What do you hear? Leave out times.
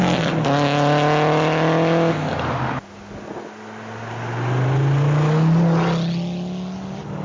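Several performance cars accelerating hard away one after another, their engines revving up through the gears, the pitch climbing and dropping back at each upshift. Among them are a Nissan GT-R, a Ford Focus RS and a Mercedes C63 AMG.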